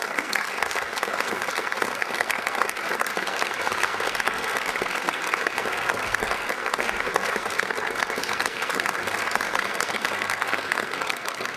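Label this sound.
audience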